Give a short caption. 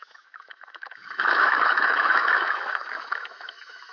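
A scuba diver's exhaled breath bubbling out of the regulator, heard underwater.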